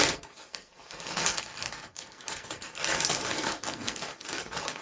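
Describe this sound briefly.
A metal spoon scraping and clanking against a steel bowl, ringing briefly.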